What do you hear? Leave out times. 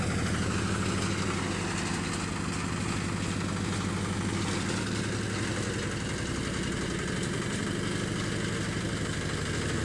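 Engine of a homemade mini-tractor built from a Zubr 10 walk-behind tractor, running with an even, rapid pulse.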